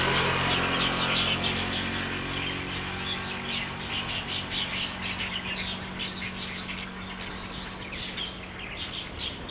Beigan Township, Taiwan - Birds singing
Birds singing, Traffic Sound
Zoom H6 XY
福建省 (Fujian), Mainland - Taiwan Border, 13 October